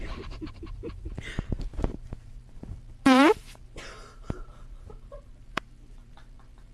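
A loud, pitched fart about three seconds in, lasting under half a second and rising a little in pitch. Softer irregular crackles come before it, and a single sharp click comes a couple of seconds after.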